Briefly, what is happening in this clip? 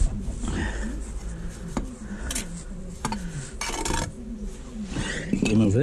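A steel bricklaying trowel scraping and clinking against mortar and lightweight concrete blocks in short, irregular strokes, as mortar is cut off and pointed into the joints.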